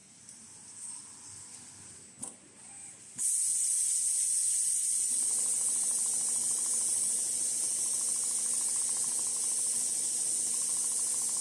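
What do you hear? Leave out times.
Richpeace CNC leather sewing machine at work.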